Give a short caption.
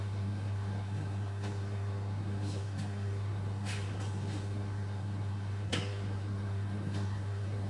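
Vacuum RF roller body-contouring machine (Velashape-type) running during treatment: a steady low hum with a regular throb under it, from its suction working through the roller handpiece. Scattered light clicks come as the handpiece is worked over the skin.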